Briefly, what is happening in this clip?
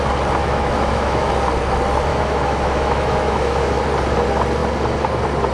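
Bulldozer's diesel engine running steadily as the machine works.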